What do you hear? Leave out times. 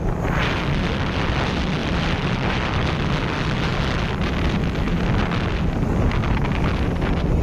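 Wind buffeting the microphone of a phone carried in a moving vehicle, a steady heavy rumble with a hiss that swells a little at times.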